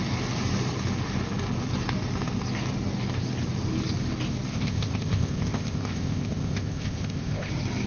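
Charcoal fire flaring under a whole catfish on a grill, crackling and sizzling, with faint scattered crackles over a steady low hum.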